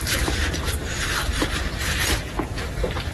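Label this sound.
food handling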